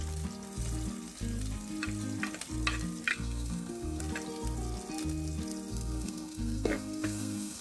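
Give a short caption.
Chopped onion sizzling as it fries in coconut oil in a clay pot, stirred with a wooden spoon, with now and then a sharper scrape or knock of the spoon against the pot.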